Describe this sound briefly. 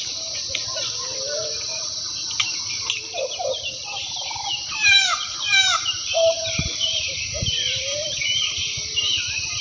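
Hooded butcherbird singing: short, low, fluted whistles that glide up and down, repeated over and over against a steady high drone of insects.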